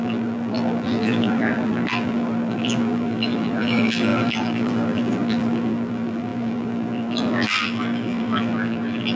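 Close-up mouth sounds of eating: wet chewing and lip smacks with scattered small clicks, and a louder noisy burst about seven and a half seconds in, over a steady low hum.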